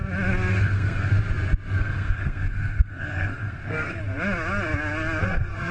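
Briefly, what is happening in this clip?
Motocross dirt bike engine revving hard, its pitch climbing and dropping again and again as the rider shifts through the gears. It is heard from a helmet-mounted camera.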